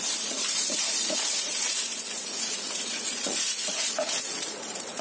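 Scrambled egg sizzling in hot oil in a wok as a spatula scrapes and stirs it out of the pan. A sharp tap sounds about four seconds in.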